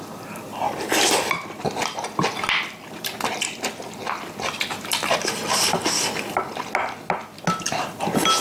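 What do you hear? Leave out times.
Mealtime eating sounds: chopsticks and spoons clicking against ceramic bowls and plates, with chewing.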